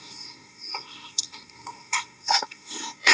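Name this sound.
hand slap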